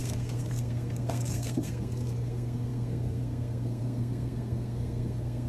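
Steady low hum, with a few faint ticks and taps in the first two seconds.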